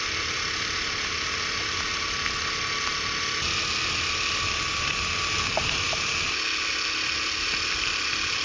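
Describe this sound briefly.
Honda Super Cub 50's small four-stroke single-cylinder engine running at a steady cruise, with road and wind noise, heard from a camera mounted on the moving bike.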